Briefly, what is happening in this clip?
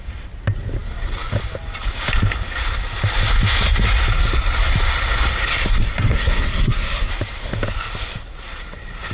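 Skis scraping and sliding slowly down steep snow, with low wind rumble on the camera microphone and scattered knocks from skis and poles.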